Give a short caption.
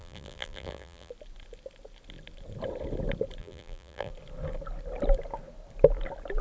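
Underwater water noise picked up through a camera's waterproof housing.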